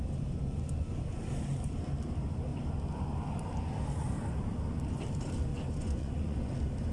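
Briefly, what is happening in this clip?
Bus engine and road noise heard from inside the moving bus's cabin: a steady low rumble.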